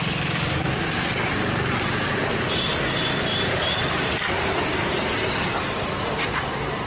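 A vehicle engine running steadily with a low hum, and a single sharp click about four seconds in.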